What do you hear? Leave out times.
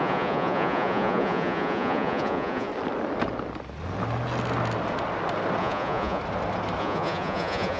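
Strong wind buffeting the microphone over a plow truck's engine running, the engine faintly rising and falling underneath.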